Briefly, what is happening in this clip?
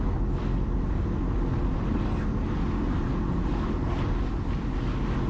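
Sea-Doo personal watercraft engine running steadily at low speed, with water splashing around the hull and wind on the microphone.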